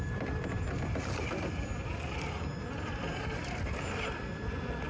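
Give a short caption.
Traxxas TRX-4 radio-controlled scale crawler's brushed electric motor and gearbox whirring as it creeps over rocks, with its tyres scraping and clicking on the stone.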